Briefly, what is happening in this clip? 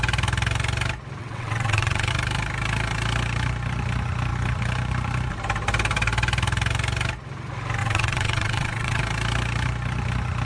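Diesel vehicle engine running, with two brief dropouts.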